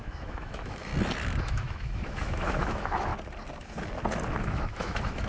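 Wind buffeting the action camera's microphone and tyres rolling over loose gravel and stones as a Mondraker Crafty Carbon XR electric mountain bike descends a dirt trail, with scattered clicks and knocks from the bike. The noise grows louder about a second in as the bike picks up speed.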